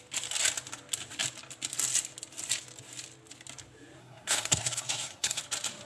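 Pastry brush swept back and forth over oiled baking paper lining a tray, the paper crinkling and rustling under the strokes, with a short lull about two-thirds through.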